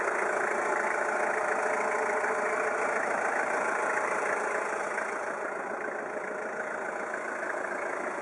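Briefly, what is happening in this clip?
Manitou MI30D 3-tonne diesel forklift's engine idling steadily, heard close with the engine cover open.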